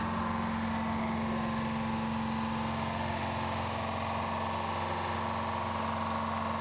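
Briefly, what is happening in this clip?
An engine idling steadily, an even hum with no change in speed.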